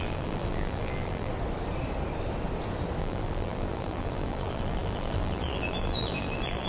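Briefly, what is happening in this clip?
Steady outdoor background noise in woodland.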